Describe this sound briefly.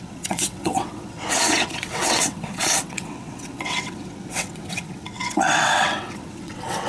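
Someone eating from a hot pot: utensils clicking and knocking irregularly against the pot and bowl.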